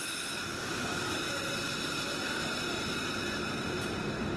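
Amtrak Northeast Regional electric train standing at the platform, its electrical equipment giving a steady high-pitched whine of several tones that starts suddenly, over a low rumble.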